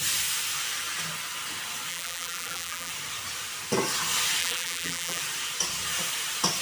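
Mango pieces sizzling in hot oil in a wok, starting as they are tipped in, a steady hiss. A spatula stirs them, knocking against the pan about three and a half seconds in and again near the end.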